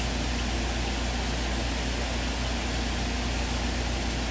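Steady low hum with an even hiss over it: constant background room noise.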